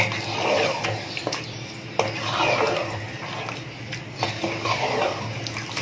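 Wooden spoon stirring chicken pieces through a thick yogurt-and-onion sauce in a pot: repeated wet, squelching swishes with a few sharp clicks of the spoon against the pot.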